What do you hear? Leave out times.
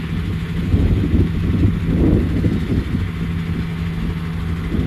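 Heavy diesel engine idling steadily, with uneven low rumbling over it.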